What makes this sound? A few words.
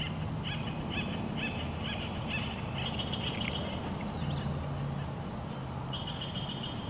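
woodpecker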